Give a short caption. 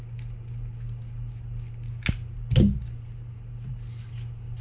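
Small scattered clicks and scrapes of a screwdriver working the side-cap screws on a Penn Spinfisher 5500SS spinning reel.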